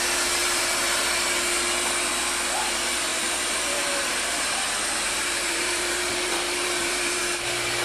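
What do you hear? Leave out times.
Lydsto W2 robot vacuum running on a hard tile floor.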